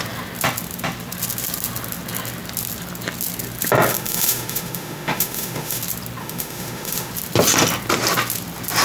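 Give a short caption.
Strands of a beaded necklace, mostly glass beads, clicking and rattling against each other and the wooden table as they are handled and untangled.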